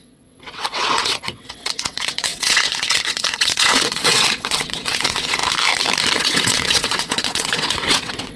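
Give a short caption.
Foil-lined wrapper of a trading-card pack being torn open and crinkled as the cards are pulled out.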